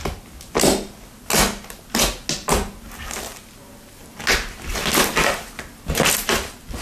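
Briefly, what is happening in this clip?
Thick pink body-lotion slime being squeezed, folded and pressed by hand.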